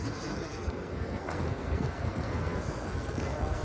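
Steady low rumble of a fishing boat's motor running, with wind noise on the microphone.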